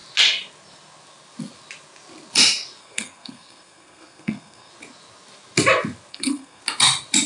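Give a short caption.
Sharp clicks and taps of small hard parts being handled.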